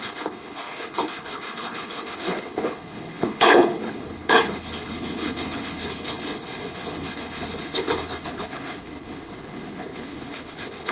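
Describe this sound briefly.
Steel wool scrubbing rust off a knife blade, a steady rubbing hiss of quick back-and-forth strokes.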